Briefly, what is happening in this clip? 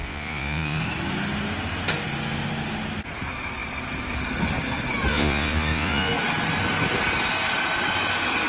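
Mack LR rear-loader garbage truck at work: plastic recycling carts bang and clatter as they are tipped into the hopper.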